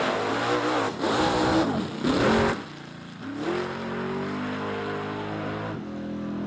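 Drag-racing cars launching at full throttle: loud engine noise with brief dips, then quieter from about two and a half seconds in as the cars run away down the strip, one engine's note rising and then holding, with a step in pitch near the end.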